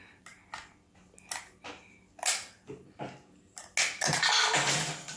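Scattered light clicks and knocks, then a denser, louder stretch of rustling and clatter from about four seconds in.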